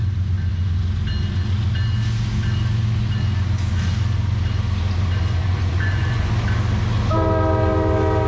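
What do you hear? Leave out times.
Norfolk Southern diesel freight locomotives passing close by at speed: the engines rumble deeply throughout while the air horn sounds several long blasts.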